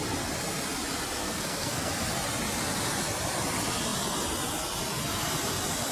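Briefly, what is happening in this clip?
Loud, steady rush of a river in flood, its muddy water pouring over a waterfall and rapids after heavy rain.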